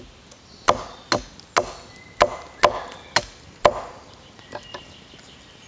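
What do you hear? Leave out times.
Small hatchet and knife chopping thin sticks against a log.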